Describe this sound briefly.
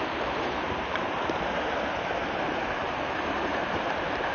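Creek water running steadily over rocks and cobbles in a shallow riffle.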